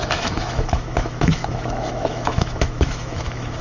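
Clear plastic top loader being handled as a trading card is slipped into it: a string of light plastic clicks and taps between about one and three seconds in.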